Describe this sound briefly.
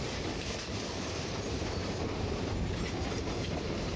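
Ontario Northland work train of open-top hopper cars rolling past at close range, a steady sound of steel wheels running on the rail.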